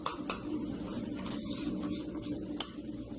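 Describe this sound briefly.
Scattered light clinks and taps on a small glass jar, about a dozen irregular ones, over a faint steady hum.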